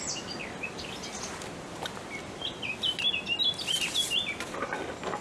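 Small songbirds chirping in short, quick phrases, busiest in the middle of the stretch, with a few faint clicks.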